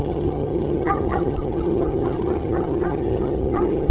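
An animal gives short repeated yelps, about eight in three seconds, starting about a second in, over a steady low rumble and hum.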